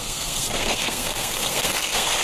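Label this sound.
firework fountain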